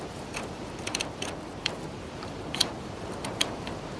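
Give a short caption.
Irregular sharp clicks and snaps of dry sticks being handled by a pair of black eagles building their nest.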